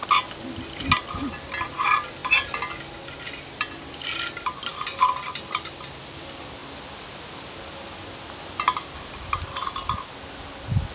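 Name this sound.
metal clinking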